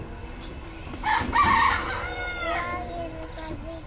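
A rooster crowing once: a single call of about two seconds, starting a little after a second in.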